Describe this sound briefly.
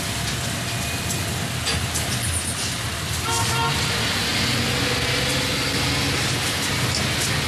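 Street traffic rumbling steadily.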